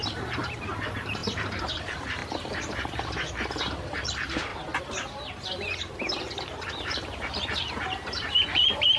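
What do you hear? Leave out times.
Ducklings peeping, a steady scatter of short high chirps.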